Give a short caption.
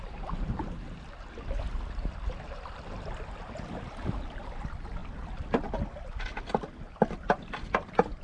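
Canoe being paddled down a shallow creek: water trickling and lapping around the hull and paddle.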